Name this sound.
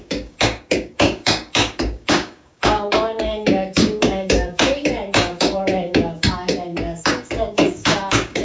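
tap shoes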